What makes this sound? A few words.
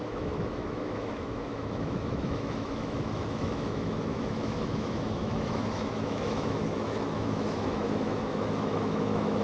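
boat engine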